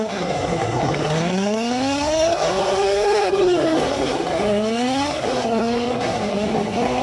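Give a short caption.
Demolition derby car's engine revving hard and backing off again and again through open exhaust stacks that stick up through the hood.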